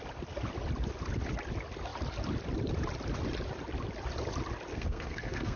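Wind rumbling and buffeting on the microphone, over small waves lapping in shallow lake water among shoreline rocks.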